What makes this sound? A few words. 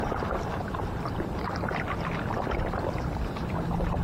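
paddle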